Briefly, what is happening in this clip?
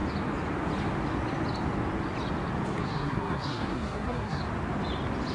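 Škoda Rapid's 1.6 MPI four-cylinder petrol engine idling steadily, heard from outside the car as an even, unchanging running noise.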